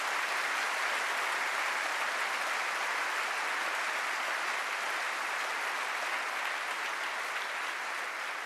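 Large audience in a conference hall applauding steadily, dying away gradually near the end.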